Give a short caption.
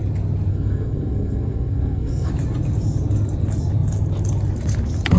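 A dog's collar tags and collar hardware jangling.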